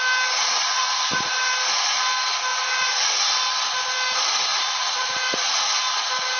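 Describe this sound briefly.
CNC router spindle running with a small router bit carving a relief pattern into wood: a steady high whine of several tones over the continuous hiss of the bit cutting.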